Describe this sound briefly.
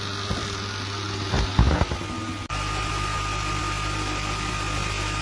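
Sculpfun S30 Ultra laser engraver running as it cuts plywood: a steady fan-and-motor hum with a thin, steady whine.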